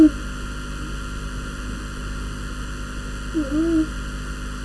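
Steady electrical hum with faint background hiss. A short wordless vocal murmur comes just after the start and again a little before four seconds in.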